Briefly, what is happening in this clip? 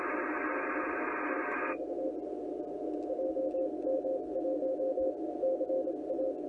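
ICOM IC-746 HF transceiver receiving in CW mode on the 17-metre band: a weak Morse code signal keyed at one steady pitch inside a bed of band hiss. The receive filter is switched between wide and narrow.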